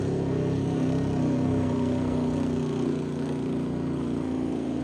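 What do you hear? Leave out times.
Engine of a vehicle pulling the sled, running hard with its pitch sinking slowly.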